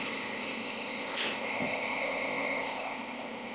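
Homemade variable-speed power feed on an Atlas 12-inch lathe driving the cross feed in reverse at a slow feed, with the spindle stopped: a steady mechanical hum with a light gear whine. A sharp click comes about a second in.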